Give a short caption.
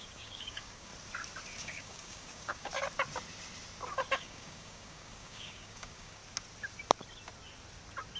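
A flock of free-range desi chickens clucking and calling now and then, with short scattered clucks throughout.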